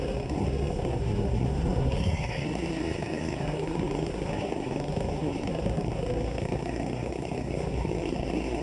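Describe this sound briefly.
Go-kart engine running hard, its pitch rising and falling as the kart speeds up on the straights and slows for the corners.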